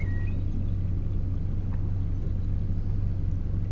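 Boat motor running steadily at low speed with an even low hum. A short high chirp comes near the start.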